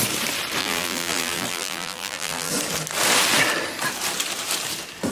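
Plastic bag wrapping and crumpled packing paper crinkling and rustling as packages are handled and lifted out of a cardboard box, loudest at the start and again about three seconds in.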